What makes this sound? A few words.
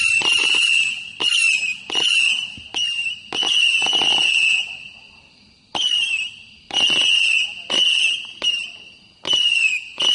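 firework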